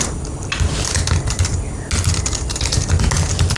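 Typing on a computer keyboard: a run of quick key clicks as a short phrase is typed, ending with a louder press of the Enter key.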